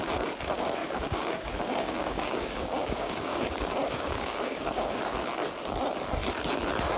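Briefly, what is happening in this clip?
Horse walking on a trail: uneven soft hoof falls with rustling and scraping.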